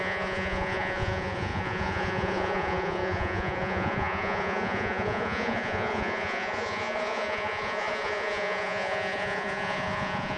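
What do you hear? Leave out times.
Several racing kart engines running hard at high revs as a pack of karts laps the circuit. Their overlapping notes rise and fall in pitch as the karts accelerate and back off through the corners.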